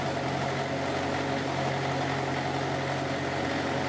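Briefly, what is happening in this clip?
International crawler tractor's diesel engine running steadily at idle after being started for the first time in six years.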